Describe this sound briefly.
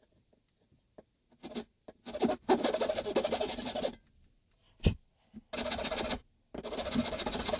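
A hand file scraping across the side of a boxwood hand-plane body in runs of strokes.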